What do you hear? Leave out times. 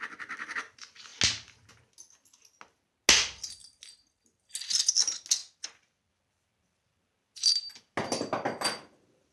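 Flintknapping a Georgetown flint biface: sharp single clicks of an antler billet striking the edge to drive off flakes, between stretches of rapid scraping strokes as the edge is abraded to prepare striking platforms.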